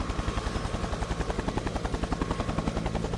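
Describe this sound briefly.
Helicopter sound running steadily: a fast, even rotor-blade chop with a thin steady whine above it. It is the helicopter sound bed laid over the live aerial feed by the broadcaster.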